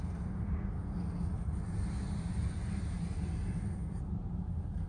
Metal Door Open/Close
Metal door opening and closing. This is a wave file.
Metal, Close, Open, Door